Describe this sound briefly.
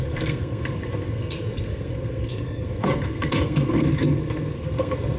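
Scattered light clicks and clatters of small toy dump trucks and pebbles being handled on a wooden play table.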